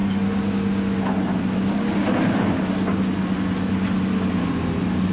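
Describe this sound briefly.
Heavy diesel earthmoving machines working: the steady engine drone of a Caterpillar hydraulic excavator and Bell articulated dump trucks.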